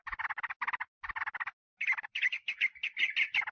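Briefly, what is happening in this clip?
Yellow-vented bulbul (trucukan) lure calls: bursts of fast, chattering notes separated by short pauses.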